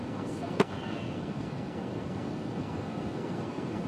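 A single sharp crack about a second in as a metal tool strikes a coconut set on a wooden stump to split it, with a brief ring after the hit, over a steady wash of surf.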